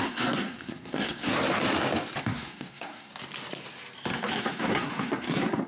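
Cardboard shipping box being opened and unpacked by hand: cardboard flaps scraping and rustling, with sharp clicks and knocks, dying down near the end.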